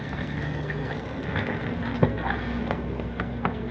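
Fish pieces deep-frying in a wide karahi of hot oil, a steady sizzle, with a few short clicks in the second half as a metal spatula knocks against the pan.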